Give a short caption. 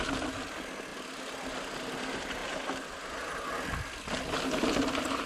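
Mountain bike ridden fast over a dirt and rock trail: tyres rolling and crunching, with the bike rattling and knocking over bumps and a steady hum throughout.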